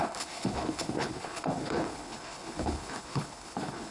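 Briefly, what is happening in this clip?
A cardboard shipping box being cut open with a small knife and its flaps pulled apart: irregular sharp taps, knocks and scratchy cardboard noises.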